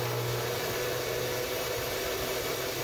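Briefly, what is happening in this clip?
Denzel ECS-2700 electric garden shredder switched on and running empty: a steady, loud motor hum that starts suddenly.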